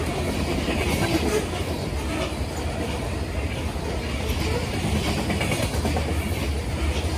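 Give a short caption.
Covered hopper cars of a freight train rolling past, a steady low rumble with frequent sharp clicks and clacks of the wheels over the rails.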